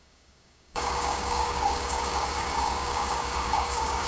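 Water streaming steadily from a Kelvin water-drop generator into its collecting cans, starting abruptly about a second in. Near the end, a single sharp crack.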